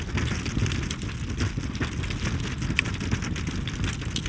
Berlin-Tempelhof, Deutschland - barrier tape fluttering in wind
barrier tape marks a sanctuary for birds and other animals living on the ground. tape fluttering in cold north wind.
(SD702, Audio Technica BP4025)
1 April 2013, 15:20